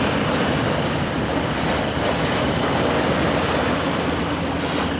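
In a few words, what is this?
water waves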